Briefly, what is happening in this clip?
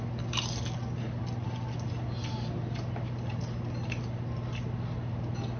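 People eating at a table: chewing, biting and crunching crisp wafers, with scattered small clicks of spoons and fingers on plates, over a steady low hum.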